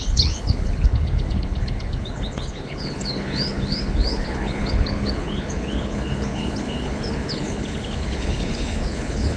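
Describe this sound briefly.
Several wild songbirds singing at once, with quick high trills and short sweeping chirps, over a steady low rumble.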